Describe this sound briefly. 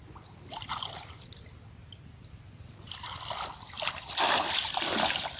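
Shallow muddy water splashing and sloshing as a bamboo plunge-basket fish trap is pushed down into it. There are a couple of single splashes first.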